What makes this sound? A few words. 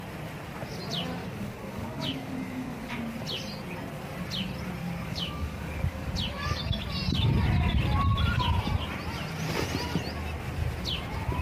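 bird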